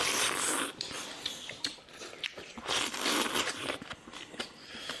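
Close-up slurping of egg-and-greens soup from a bowl: several noisy slurps, the two longest about a second each.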